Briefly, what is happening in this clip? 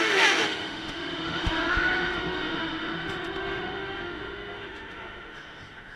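600cc Supersport racing motorcycles passing at full speed.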